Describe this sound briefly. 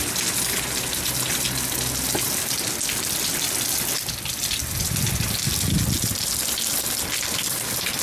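Typhoon rain pattering and splashing on hard surfaces, a steady rush of many small drop hits with water gushing.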